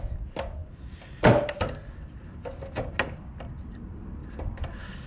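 Old scissors snipping and crunching through a push bumper's impact-absorbing material: a string of sharp cuts at uneven intervals, the loudest about one and a half seconds in, with a brief rustle near the end.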